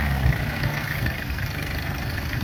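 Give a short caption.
Lifted Toyota Hilux pickup's engine pulling at low revs as the truck crawls over rough, humpy ground.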